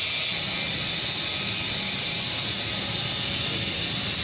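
A steady hiss, strongest in the high range, over a faint low rumble, with no distinct events.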